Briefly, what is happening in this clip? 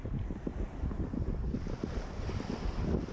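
Strong wind buffeting the camera microphone in low, gusting rumbles, over small waves washing along the shoreline, with a few louder hissing surges of water.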